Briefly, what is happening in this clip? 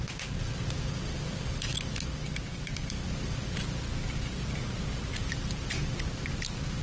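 Small metal clicks and taps from an Allen key and the loosened head screws and cylinder head of a model four-stroke glow engine being taken apart by hand.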